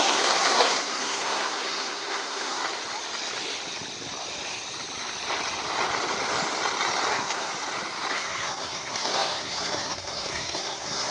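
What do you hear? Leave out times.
Skis hissing and scraping over packed, groomed snow while skiing downhill, mixed with wind on the microphone.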